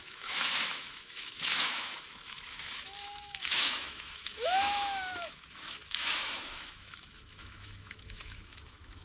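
Repeated rough scraping or crunching strokes, about one every second or so, with two short squeaks near the middle, the second rising and then falling.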